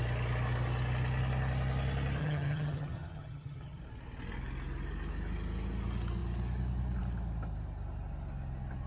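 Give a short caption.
Engine of a modified load-carrying truck running steadily.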